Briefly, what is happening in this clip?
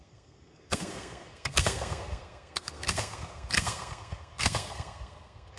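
Aerial fireworks shells bursting.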